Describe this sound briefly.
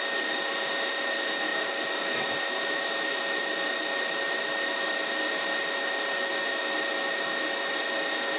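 KitchenAid 6-quart bowl-lift stand mixer whipping egg whites in its glass bowl.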